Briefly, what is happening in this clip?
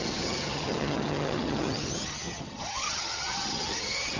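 Onboard sound of an electric RC truck driving fast on concrete, heard from a camera mounted on the truck: a loud, constant rumble of tyres and chassis, with the electric motor's whine rising sharply a couple of times as it accelerates.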